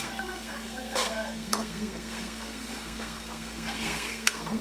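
A metal spoon stirring and scraping sautéed banana heart around a metal wok, with a few sharp clanks of spoon on pan over a soft frying sizzle.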